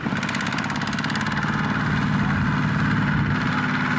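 Kubota walking tractor's single-cylinder diesel engine running steadily with a fast, even beat, louder from about a third of a second in, as it works to pull a trailer of rice sacks stuck in mud.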